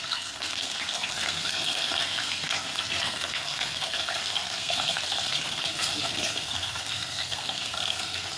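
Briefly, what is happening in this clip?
Boiled duck eggs sizzling steadily in hot mustard oil in a pot, turned with a spatula.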